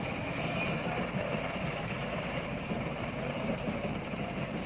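Dump truck's diesel engine running steadily while it tows a stranded ten-wheel dump truck.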